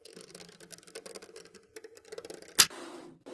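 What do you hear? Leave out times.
Small magnetic balls clicking and snapping together as they are placed, a run of sharp, irregular clicks with softer rubbing between.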